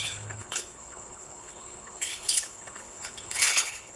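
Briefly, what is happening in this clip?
Metal clinks and scrapes in scattered bursts as a screwdriver pries the cooling fins off a microwave magnetron. A steady high-pitched whine runs underneath throughout.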